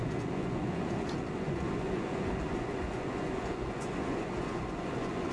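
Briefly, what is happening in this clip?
Cabin noise of a Boeing 747-400 rolling on the runway after landing.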